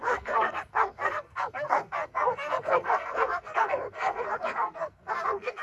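A large pack of dogs barking and yipping over one another, several barks a second without a break.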